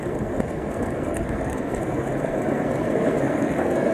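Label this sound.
longboard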